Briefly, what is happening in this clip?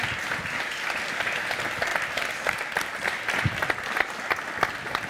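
Studio audience applauding.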